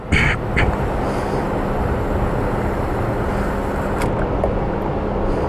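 Gasoline flowing from a pump nozzle into a motorcycle's fuel tank: a steady rushing and gurgling over the low, even hum of the fuel pump, with a few clicks at the start.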